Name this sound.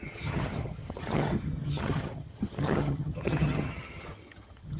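footsteps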